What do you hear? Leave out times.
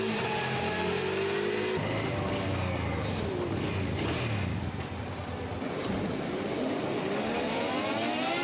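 Motorbike engine being revved up and down several times.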